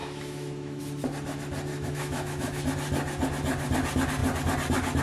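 Wax crayon rubbing on paper: a red jumbo crayon is scribbled rapidly back and forth to colour in a shape. The strokes grow denser and louder in the second half.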